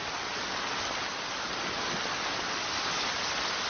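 Heavy rain pouring down steadily, a dense even hiss with no break.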